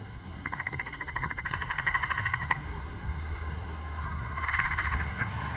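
Treefrog calling from the trees: a fast, even pulsed trill lasting about two seconds, then a shorter trill near the end.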